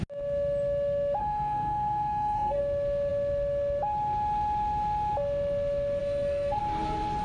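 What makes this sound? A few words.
crossing alarm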